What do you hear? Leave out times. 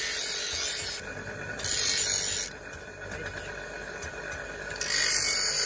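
A knife blank of old saw steel being ground on a motor-driven grinding wheel. There are three passes of loud hissing grind, with the wheel's steady running hum between them.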